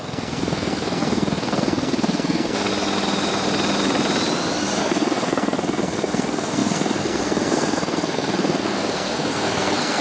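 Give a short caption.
Military helicopter hovering, its rotor and turbine running loud and steady.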